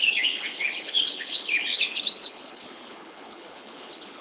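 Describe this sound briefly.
Songbirds singing.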